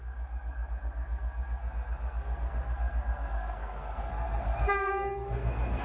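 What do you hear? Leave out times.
Freight train passing close by.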